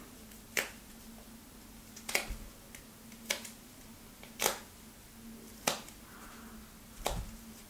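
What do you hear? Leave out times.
Sticky clay-like slime being torn apart by hand into small pieces.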